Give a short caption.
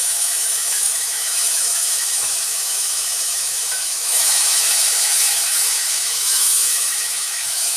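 Grated tomato sizzling steadily in hot oil and spices in a non-stick kadhai while a spatula stirs it.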